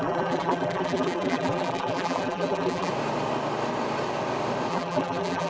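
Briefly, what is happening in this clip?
Ultralight aircraft's engine and propeller running steadily in cruise flight, with the steady rush of airflow, heard from inside the cockpit.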